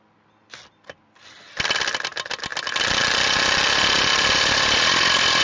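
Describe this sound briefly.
Hilti SIW 6-22 cordless impact wrench hammering the propeller nut onto a boat outdrive's prop shaft to tighten it. It comes in two long runs.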